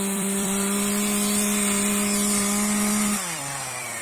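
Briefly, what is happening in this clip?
Chainsaw running at high revs, cutting into a fatwood stump, its pitch sagging a little now and then as it bogs under load.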